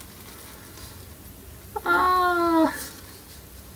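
A single drawn-out vocal note held at a steady pitch for under a second, dipping slightly at its end, about halfway through; otherwise quiet.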